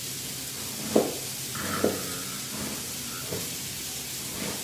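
Hamburger patties frying on a griddle, a steady sizzle, with a chef's knife slicing a red onion and knocking on a plastic cutting board, loudest about a second in and again about two seconds in.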